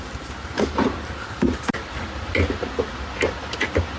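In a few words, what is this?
multimeter probes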